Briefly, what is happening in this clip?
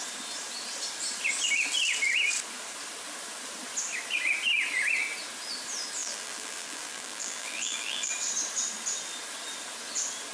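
Outdoor wildlife ambience.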